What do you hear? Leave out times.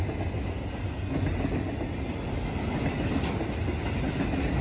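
Freight train of double-stack intermodal well cars rolling past close by: a steady loud rumble with the wheels clacking over the rails.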